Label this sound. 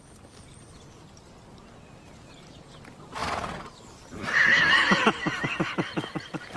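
horse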